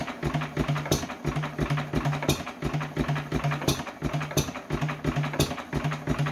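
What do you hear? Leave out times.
Vintage Lister 3 hp side-valve hit-and-miss stationary engine running.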